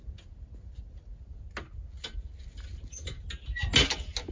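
Scattered small clicks and knocks of hands working at the snowed-in Cushman Truckster, its engine not yet running, with a short squeak and then one sharp, loud clack about four seconds in.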